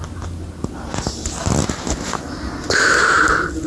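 A person breathing close to the microphone: a few faint clicks, then a loud breathy exhale about three seconds in that lasts about a second.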